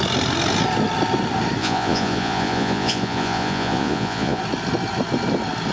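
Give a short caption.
Kubota tractor's diesel engine working while its front blade pushes and levels dirt. The engine speed drops and picks up again several times, with steady stretches between.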